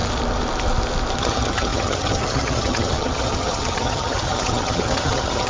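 Riding an e-bike through steady rain: a continuous rumble of wind and tyres on wet pavement, with scattered light ticks of raindrops.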